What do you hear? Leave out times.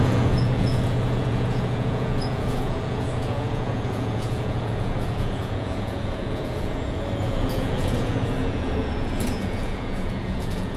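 Mercedes-Benz Citaro II city bus under way, heard from inside.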